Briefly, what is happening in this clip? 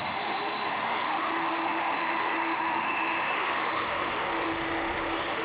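Boeing 747's four jet engines running at taxi power: a steady, loud noise with a low hum and a high whine, each held on one pitch.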